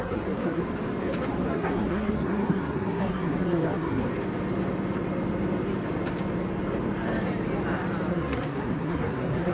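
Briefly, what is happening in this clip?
Eizan Electric Railway electric train running along the track, heard from inside the car behind the driver's cab: a steady motor hum and wheel-on-rail noise with occasional sharp clicks.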